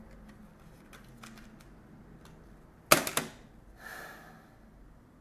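Plastic CD jewel case being handled: a few small clicks, then one sharp snap a little over two and a half seconds in, followed by a softer rustle.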